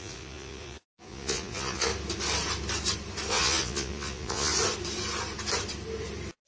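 A steel spoon stirring boiling mango jam in an aluminium pot, scraping against the pot in irregular rasping strokes over a steady low hum.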